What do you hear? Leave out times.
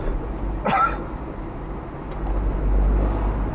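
Car driving, heard from inside the cabin: a steady low engine and road rumble, its hum rising and falling in pitch as the car pulls away and changes speed.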